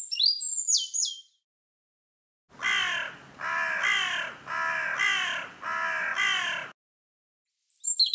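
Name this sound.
birds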